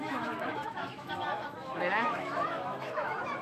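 People talking in overlapping chatter, with no clear words.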